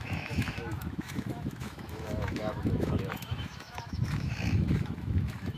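Footsteps and handling noise from someone walking with the phone, a run of uneven low thuds, with brief indistinct voices in the background.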